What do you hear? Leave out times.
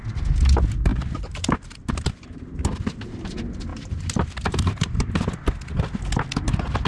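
Hands working blue painter's tape onto primed aluminum spar parts on a wooden bench: irregular light clicks and taps of handling.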